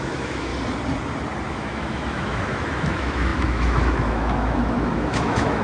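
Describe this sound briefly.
Steady outdoor hum of distant road traffic.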